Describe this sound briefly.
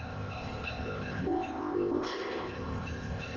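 Durango & Silverton narrow-gauge steam train's coaches rolling past, wheels clacking over the rail joints.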